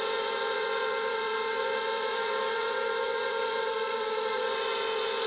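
250-size FPV racing quadcopter's brushless motors and propellers whining steadily in flight, the pitch dipping slightly near the end as the throttle eases.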